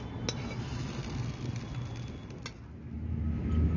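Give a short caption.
Metal spatula stirring and scraping a thick taro and fish-head mash in a karahi over a wood fire: a steady sizzle with sharp clicks and scrapes of the spatula against the pan.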